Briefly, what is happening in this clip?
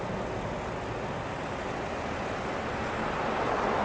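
Steady road and traffic noise heard from a vehicle moving along a highway.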